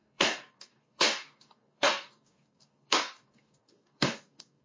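A whole coconut, still in its plastic wrap and held in the palm, struck hard again and again to crack the shell open: about five sharp knocks, roughly one a second.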